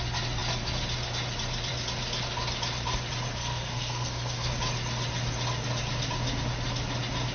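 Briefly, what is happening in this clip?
Steady low hum and hiss of room noise.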